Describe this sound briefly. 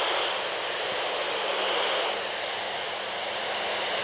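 Steady hiss of an FM radio receiver on the AO-91 (Fox-1B) satellite's 145.96 MHz voice downlink, open-squelch static with no voice coming through.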